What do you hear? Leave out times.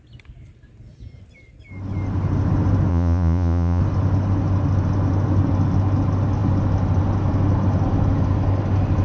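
Steady road and engine noise inside a moving car, with a low hum and tyre rumble.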